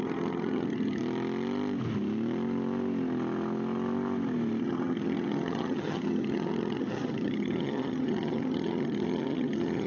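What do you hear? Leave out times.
A 4x4 quad ATV's engine revving up and dropping back again and again as the machine churns under load through a deep, water-filled mud bog.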